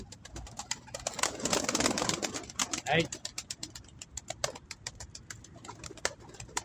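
Domestic pigeons' wings clapping and flapping as several birds take off from the ground and land again, with a loud burst of wingbeats about one to two and a half seconds in.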